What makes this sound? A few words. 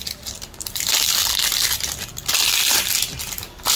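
plastic wrap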